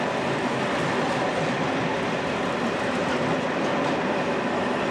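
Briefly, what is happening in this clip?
Freight train of tank wagons and flat wagons rolling past: a steady noise of wheels on rail, with steady ringing tones above it.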